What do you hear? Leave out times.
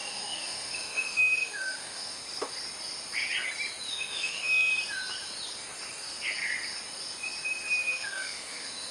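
Garden bird calls: many short chirps and whistled notes from several birds.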